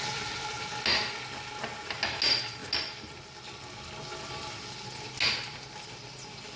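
Chopped garlic, cumin and fenugreek seeds frying gently in olive oil on low flame: a soft, steady sizzle broken by a few sharp clicks.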